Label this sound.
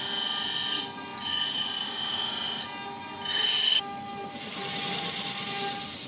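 bench grinder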